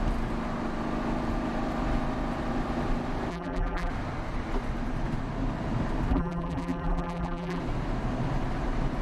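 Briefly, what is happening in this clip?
1969 VW Beetle's air-cooled flat-four engine pulling the car up through the gears, heard from inside the cabin with road noise.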